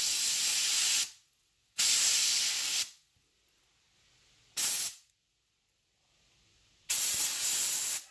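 Compressed-air blow gun fired in four blasts at an engine valve, blowing loosened carbon deposits off it; the first blasts are longer and the third is only a short burst.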